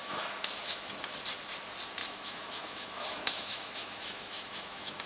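Chalk writing on a blackboard: faint scratching of the chalk stroke by stroke, with a few light taps.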